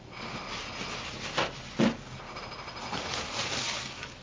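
Hands working craft materials on a desk: a steady rubbing, scraping noise with two sharp taps, about a second and a half and two seconds in.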